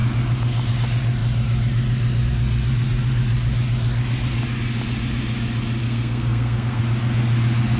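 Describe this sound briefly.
The V8 engine of a classic Chevrolet Chevelle idling steadily, with an even low exhaust pulse.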